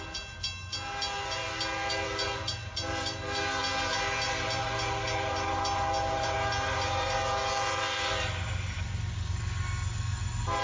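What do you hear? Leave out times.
Approaching CSX freight train's diesel locomotive sounding its multi-chime air horn over a growing low engine rumble. The horn gives repeated long blasts, ending in the long, long, short, long grade-crossing signal.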